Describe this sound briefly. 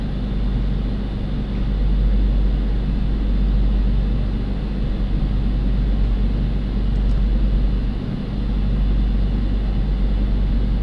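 Steady low rumble and hum with a hiss over it, rising and falling slightly in level, and a few faint clicks.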